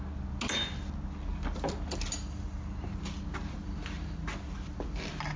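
A few sharp metallic clicks and clinks of a screwdriver working at a scooter's gearbox cover as it is levered off. The loudest comes about half a second in, with a short ring, and all of it sits over a low steady hum.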